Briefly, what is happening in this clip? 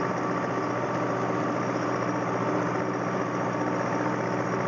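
1985 Belarus 420A tractor's diesel engine running steadily under load, pulling a four-bottom plow through the ground.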